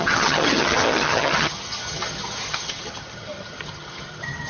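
Dry unhusked rice grain in a wicker basket rustling as duck eggs are pressed into it, for about a second and a half, cutting off abruptly. Quieter outdoor background follows, with a few faint ticks and a brief high tone near the end.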